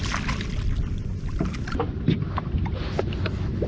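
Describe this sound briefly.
Wind on the microphone and water slapping a small boat's hull, with scattered short knocks and clicks.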